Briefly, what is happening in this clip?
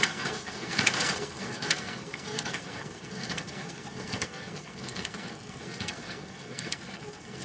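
Tractor and International small square baler running in a hayfield, a steady low engine hum with irregular clicks and knocks from the baler, getting fainter as they pull away.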